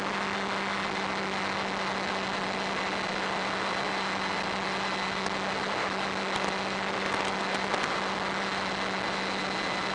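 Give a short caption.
Onboard sound of a Durafly Tundra RC plane in flight: its electric motor and propeller running at a steady cruise under heavy, even rushing hiss. A steady low hum and a faint higher whine hold throughout.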